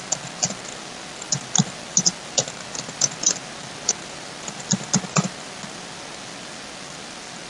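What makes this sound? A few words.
keyboard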